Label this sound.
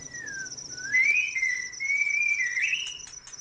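white-rumped shama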